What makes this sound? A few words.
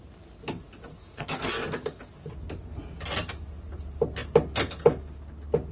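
handling noise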